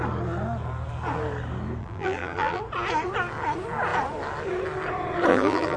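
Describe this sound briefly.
A sea lion colony calling: many animals' calls overlap, rising and falling in pitch.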